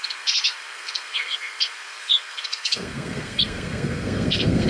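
Small birds chirping in short, quick calls. About three seconds in, a low rumble of thunder starts and swells beneath them.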